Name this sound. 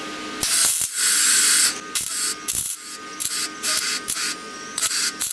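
arc welder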